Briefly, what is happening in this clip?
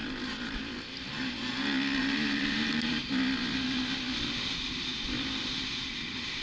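Dirt bike engine revving up and falling back again and again as it is ridden hard over a motocross track, heard close from the rider's helmet, with a few sharp knocks along the way.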